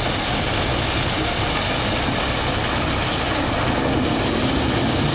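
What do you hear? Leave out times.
Maize thresher running steadily under load as cobs are fed in and shelled: a dense, even threshing noise over a steady low hum from its drive.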